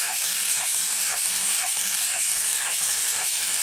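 Audi 3.0 TDI V6 diesel being cranked on its starter motor for a compression test on cylinder five, a loud steady hiss with a regular pulse about three times a second. The gauge reading it gives is 26 kg/cm², a healthy cylinder.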